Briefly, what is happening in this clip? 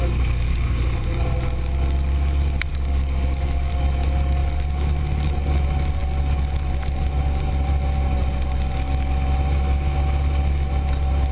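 Arctic Cat Prowler 1000 UTV's 951 cc single-cylinder engine running under way over a dirt trail, heard from inside the open cab.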